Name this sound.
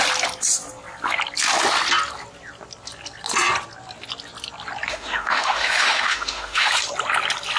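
water splashing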